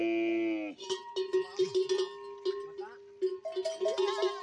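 Bells hung on the necks of camels drinking at a trough, clanking and ringing over and over at an irregular pace as the animals move. A long held tone cuts off about a second in.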